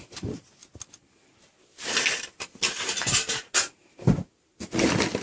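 Hands rummaging among small plastic doll hair accessories, rustling and clattering in two stretches, with a soft low thump about four seconds in.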